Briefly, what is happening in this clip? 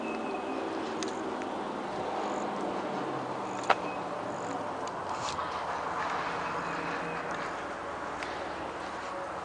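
Wooded trail ambience.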